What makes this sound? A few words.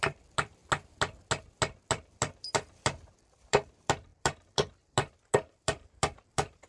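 hammer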